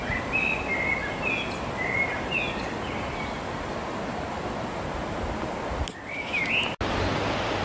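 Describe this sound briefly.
Steady rushing of distant falling water from the Uchan-Su waterfall.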